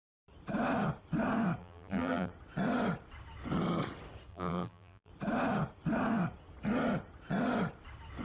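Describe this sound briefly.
Kangaroo calling.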